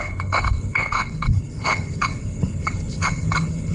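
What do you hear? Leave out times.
Stone pestle mashing tempeh in a flat stone mortar (ulekan and cobek).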